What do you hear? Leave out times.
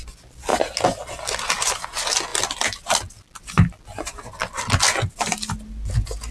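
Packaging of a sealed box of baseball trading cards being torn open and the packs inside handled: short, irregular bursts of tearing and crinkling, with quiet gaps between.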